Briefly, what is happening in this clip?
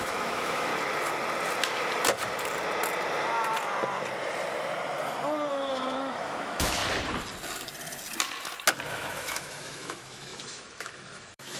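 Skateboard wheels rolling over smooth concrete, with sharp snaps of the board popping and landing several times.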